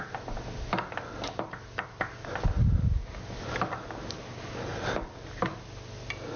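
Handling sounds of a 3D-printed plastic dial-indicator holder being repositioned and clamped on a Porsche G50 gearbox: a run of irregular clicks, knocks and rubbing, with a heavier dull thump about two and a half seconds in, over a steady low hum.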